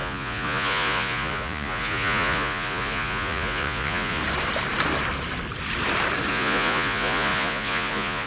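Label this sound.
waves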